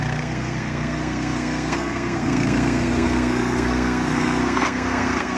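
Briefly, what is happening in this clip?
Small engine of a homemade articulated mini tractor running under load as it pushes snow with its angled blade, its pitch and level rising and falling as it works.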